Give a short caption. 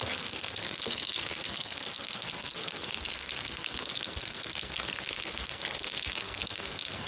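Bread rolls deep-frying in hot oil in an iron wok: a steady crackling sizzle with constant fine spitting and a few louder pops.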